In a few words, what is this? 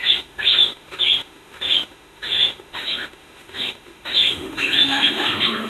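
budgerigar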